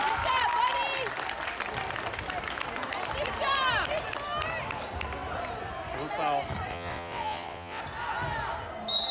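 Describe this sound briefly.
Basketball game in a gym.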